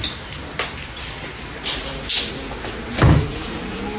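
Light clicks of barber tools being handled and set down, then a single louder thump a little after three seconds in.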